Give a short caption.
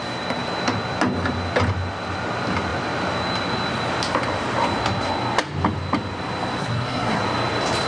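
Table saw rip fence being slid and pushed along its rails, giving scattered clicks and knocks, over the steady whooshing hum of shop machinery with a faint high whine.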